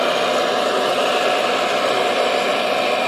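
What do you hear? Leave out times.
Radio-controlled model construction trucks running: a steady engine-like drone.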